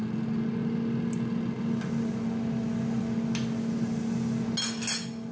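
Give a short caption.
Philips air fryer starting up: a click.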